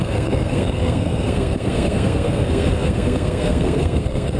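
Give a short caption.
Car running at speed on a race track, its engine note buried in heavy wind and road noise picked up by a camera mounted on the hood.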